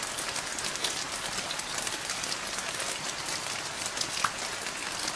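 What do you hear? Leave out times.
Steady rain falling into a puddle: a dense, even hiss of drops with many separate small drop splashes standing out.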